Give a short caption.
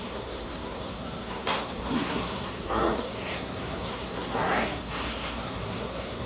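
A plastic food bag being handled, with scattered rustles and short clicks over a steady low hum.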